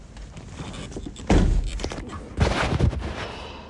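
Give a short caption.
Loud thumps and rustling from a phone being jostled against clothing as someone scrambles into a van's cab.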